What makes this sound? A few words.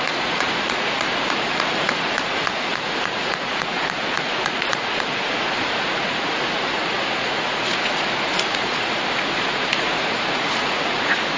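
tent stake hammering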